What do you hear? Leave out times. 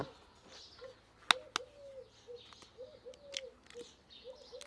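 Eggs knocked against the rim of an enamel bowl and broken into flour: sharp cracks and knocks in small clusters.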